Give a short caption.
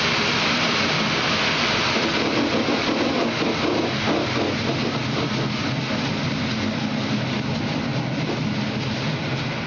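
Passenger train running along the track, heard from inside its last car: a steady rumble and rush of wheels on rails.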